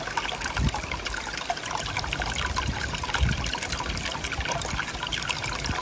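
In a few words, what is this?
water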